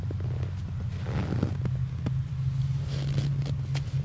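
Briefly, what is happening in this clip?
A steady low engine hum, with scattered light clicks and knocks over it.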